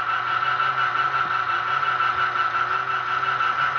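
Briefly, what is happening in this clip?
Roco VT 37 Regioshuttle HO-scale model diesel railcar running, a steady engine-like sound with a constant high whine.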